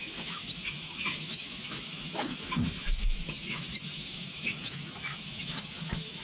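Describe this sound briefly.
Forest ambience: a steady high insect hiss.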